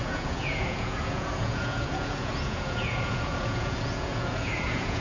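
A bird calling, three short high notes that slide downward, a couple of seconds apart, over a steady low outdoor hum.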